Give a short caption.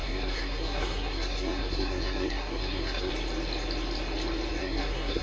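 Steady rushing background noise with a low hum, unchanging throughout: room or equipment noise picked up by the camera's microphone.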